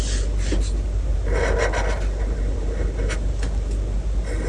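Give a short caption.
Black Sharpie marker drawing on paper: faint scratching of the felt tip across the sheet in a few short, separate strokes.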